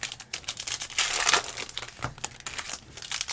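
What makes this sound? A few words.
card pack wrapper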